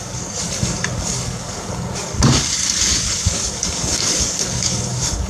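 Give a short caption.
Footsteps crunching through dry leaves and grass on a slope, with two sharper thumps.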